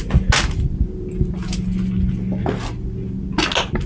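Footsteps on a floor littered with debris: a few scattered crunches and clicks, a sharp one about half a second in and another near the end, over a faint low steady hum.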